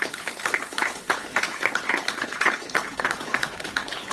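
Audience applauding: many hands clapping at once in a dense, uneven patter.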